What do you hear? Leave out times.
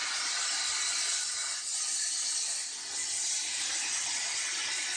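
CNC plasma cutter's torch arc hissing loudly and steadily as it cuts metal plate.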